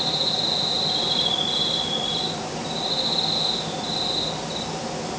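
Crickets trilling in short phrases of under a second, two at slightly different pitches overlapping for a moment. Underneath is a faint steady low hum.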